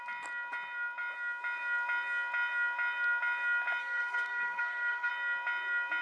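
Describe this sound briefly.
Railway crossing bell ringing steadily with a regular pulse.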